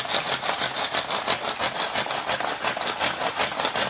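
Hand-pulled string food chopper being pulled over and over, its blades spinning and rattling garlic cloves inside the plastic bowl in a rapid, even rhythm as the garlic is minced fine.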